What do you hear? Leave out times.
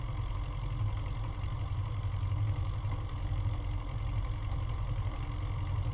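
Cessna 150M's Continental O-200 four-cylinder air-cooled engine and propeller running at low taxi power.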